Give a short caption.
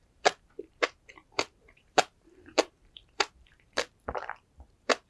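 Close-miked chewing of a mouthful of sea grapes (Caulerpa racemosa) with flying fish roe, the beads popping in crisp, sharp clicks.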